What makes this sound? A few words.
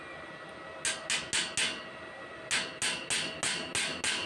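hammer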